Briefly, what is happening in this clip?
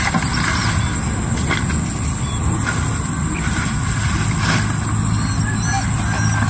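Tall grass rustling and snapping as a person pushes through it, over a steady high-pitched insect drone.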